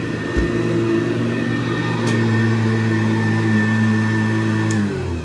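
1976 Hoover U4317 upright vacuum cleaner running with a steady motor hum and a thin high whine. About four and a half seconds in it shuts off, and the motor winds down with falling pitch.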